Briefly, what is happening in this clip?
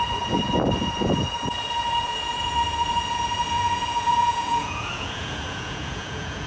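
A Metro Trains Melbourne High Capacity Metro Train running past.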